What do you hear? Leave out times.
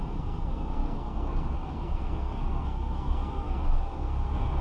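Motorcycle riding in traffic: steady engine and road noise under a heavy low rumble.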